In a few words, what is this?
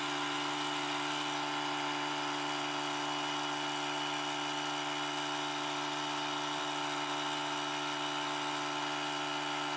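air compressor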